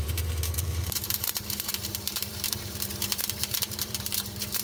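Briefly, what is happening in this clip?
Electric arc welding overhead on steel: the arc crackles and sputters steadily, over a steady electrical hum.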